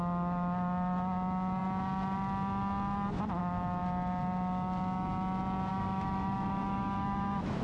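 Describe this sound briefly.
Formula Mazda's rotary engine at full throttle, heard on board.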